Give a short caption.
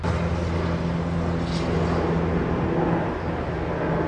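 Outdoor background noise with a steady low hum.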